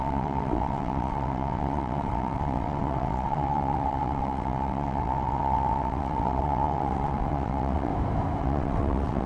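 Steady running noise heard inside a moving train carriage: an even rumble with a steady high hum held above it.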